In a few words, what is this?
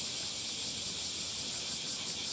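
cicadas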